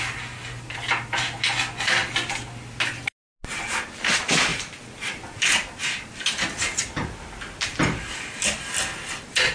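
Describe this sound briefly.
A utility knife shaves the corner off the tongue of a painted wooden tongue-and-groove ceiling board in short scraping strokes, to ease a joint that is too tight. Knocks and clatter come from the board being handled.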